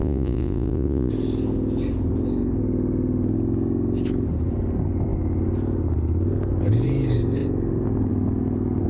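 KTM 1290 Super Adventure's V-twin engine running steadily at low revs as the motorcycle rolls slowly along, with a brief rise and fall in engine pitch about seven seconds in.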